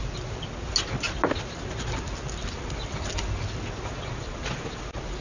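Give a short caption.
Metal fork scraping out roasted butternut squash on a metal baking sheet, with soft scraping and a few sharp clicks.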